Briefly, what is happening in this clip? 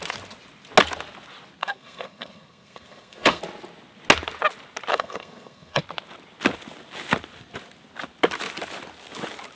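Axe chopping into a weathered log.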